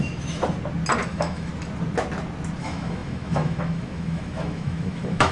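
Spoons and serving utensils clinking and knocking against plates and bowls, in scattered light taps with a louder clatter near the end, over a steady hum.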